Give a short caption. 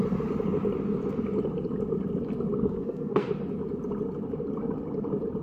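Sparklers hissing.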